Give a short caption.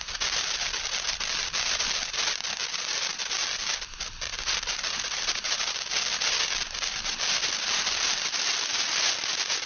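Red Rhino 'Nuts Please!' fountain firework spraying sparks with a steady hiss.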